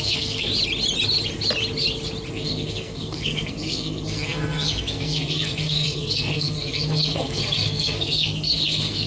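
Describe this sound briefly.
Dozens of newly hatched domestic chicken chicks peeping continuously, many high-pitched cheeps overlapping, over a steady low hum.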